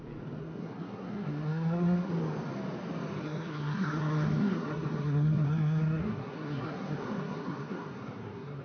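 Town street traffic with a motor vehicle passing: engine and road noise fade in, swell to their loudest in the middle and die away.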